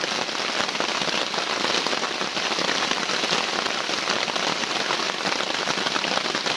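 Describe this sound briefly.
Heavy rain falling steadily: a dense, loud patter of drops.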